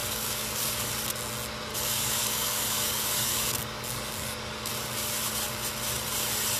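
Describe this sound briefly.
Small desktop Tesla coil's brush discharge hissing faintly and steadily from its top electrode. The hiss drops away briefly a few times, with a faint steady hum underneath.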